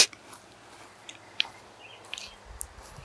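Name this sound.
breath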